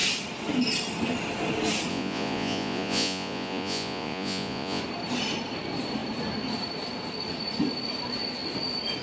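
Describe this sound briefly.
Indian Railways express train rolling slowly past as it pulls out, over a steady rumble of wheels on rail.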